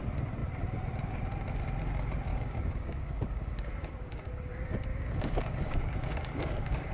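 Footsteps on a dirt track, with irregular sharp steps in the second half, over a steady low rumble and a faint distant engine hum.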